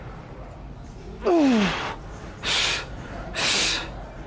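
A man's loud strained grunt falling in pitch, then two hard, noisy breaths about a second apart: the effort and heavy breathing of a man working through a heavy set.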